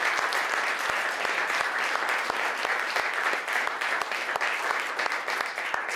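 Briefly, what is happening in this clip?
Audience applauding.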